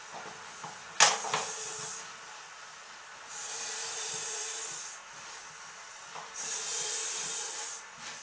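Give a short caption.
Scattered sharp knocks and clatters of a clear plastic bottle and gloved hands moving on the floor as a snake is being coaxed into the bottle.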